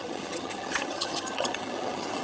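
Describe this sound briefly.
Small, sharp plastic-and-metal clicks and taps from fingers handling a small pinned component on its flat ribbon cable.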